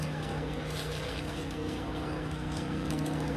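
A steady low hum holding one pitch, over faint background noise.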